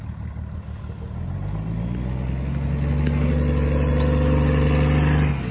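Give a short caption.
Diesel engine of a Pinzgauer 718 six-wheel-drive truck pulling over dirt mounds, its pitch rising and falling as it revs up and eases off.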